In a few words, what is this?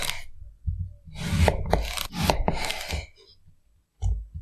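knife slicing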